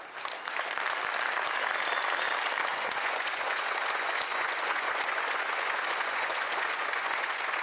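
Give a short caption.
Crowd applauding.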